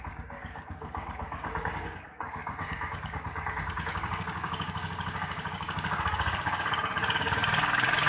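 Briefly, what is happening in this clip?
Atlas Honda CD 70's small single-cylinder four-stroke engine running at the bike's side.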